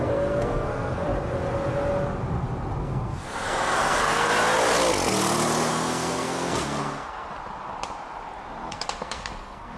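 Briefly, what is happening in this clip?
Audi RS6's 4.0-litre twin-turbo V8 under hard acceleration, its note climbing in pitch and stepping through the gear changes.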